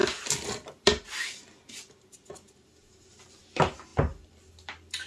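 Handling knocks and scrapes of a plastic cutting board as diced onion is scraped off it into an empty metal cooker pot: a few knocks about half a second to a second in, and two more about three and a half seconds in.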